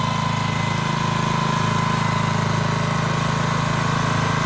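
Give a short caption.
A Kubota TR70 Tsuchinosuke 6.2 hp tiller engine running steadily as the tiller is driven along.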